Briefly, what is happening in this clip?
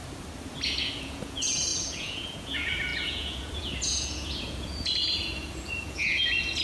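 Wood thrush singing its fluty, varied phrases one after another.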